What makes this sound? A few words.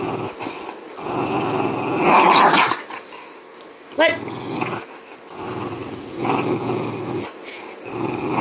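dog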